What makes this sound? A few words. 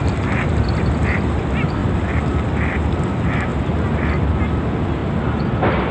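duck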